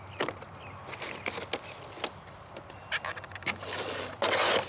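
Hands handling a tire pressure monitor kit's plastic tray and cardboard packaging: scattered light clicks and taps, then a short rustling scrape of cardboard near the end.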